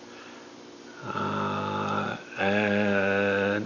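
A man humming two long, steady notes at one pitch, the first starting about a second in and the second following after a short break.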